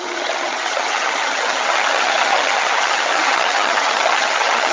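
Shallow rocky brook running over stones, a steady even sound of flowing water.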